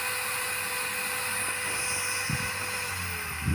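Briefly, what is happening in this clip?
Corded electric drill with a hole saw cutting through the plastic wall of a water tank.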